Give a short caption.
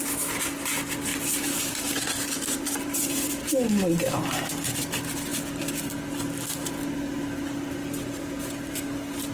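Paper envelopes rustling and sliding against each other and the cutting mat as they are handled and folded.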